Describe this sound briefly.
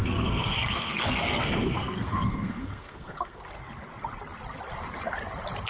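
Water splashing as a hooked fish thrashes at the surface.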